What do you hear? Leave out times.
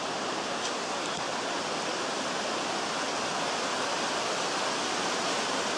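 Thunderstorm rain coming in, a steady hiss of rain falling on the trees and ground.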